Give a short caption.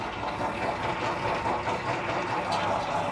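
Electric stand mixer running at low speed, its dough hook kneading bread dough in a stainless steel bowl: a steady motor and gear hum with a faint whine.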